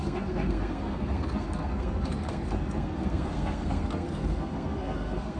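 Steady low rumbling background noise, with faint light clicks of small plastic jars being handled.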